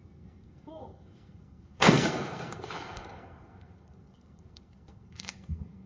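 A single shotgun shot about one and a half seconds in, with a long echo dying away over about two seconds, followed by a fainter sharp crack about three and a half seconds later.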